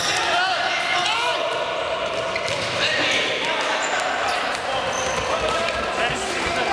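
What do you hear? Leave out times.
Handball game play on a sports-hall floor: the ball bouncing as players dribble and pass, short squeaks of sneakers on the court, and players calling out, in a large hall.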